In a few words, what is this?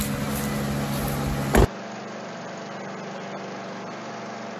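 van engine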